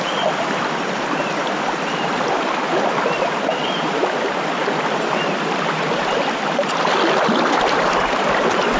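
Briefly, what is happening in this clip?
Shallow river running over stones.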